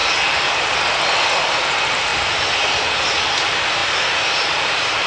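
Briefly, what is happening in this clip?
Boeing 737 MAX 8's CFM LEAP-1B turbofans running at low power as the airliner rolls out on the runway after landing.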